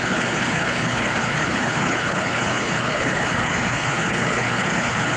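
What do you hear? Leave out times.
Mahindra 475 tractor's diesel engine running steadily, driving the hydraulics of a rear-mounted backhoe as it digs and lifts a bucket of soil.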